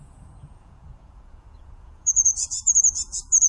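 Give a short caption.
Eurasian blue tit singing.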